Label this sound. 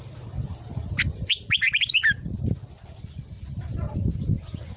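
bulbul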